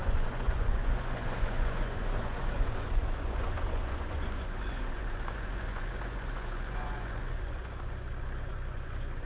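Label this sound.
vehicle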